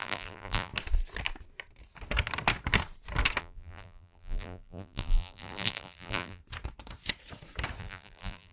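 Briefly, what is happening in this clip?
Pages of a crinkly magazine turned quickly one after another, a fast, uneven run of paper rustles and crinkles with now and then a low thump.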